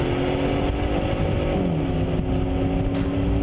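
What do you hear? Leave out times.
2000 Dodge Dakota's 4.7L Magnum V8 exhaust as the truck pulls away under throttle.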